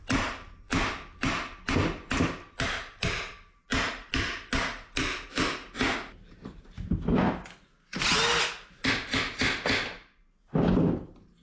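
Hammer taps on the side cover of a Honda Z50 minibike engine case, about three sharp, ringing knocks a second, to break the cover loose. Near the end comes a heavier, duller knock.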